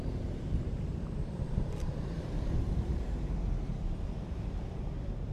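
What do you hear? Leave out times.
Street traffic: a steady rumble of passing cars and motorbikes.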